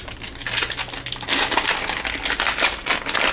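Foil trading-card pack wrapper crinkling as it is handled and torn open by hand, a dense crackle that starts about half a second in.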